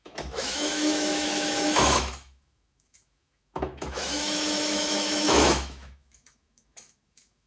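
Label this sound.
drill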